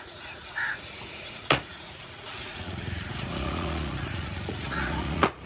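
A motor vehicle's engine running close by, its low drone building up about halfway through. A sharp knock comes near the start and another just before the end.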